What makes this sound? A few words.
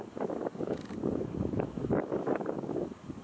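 wind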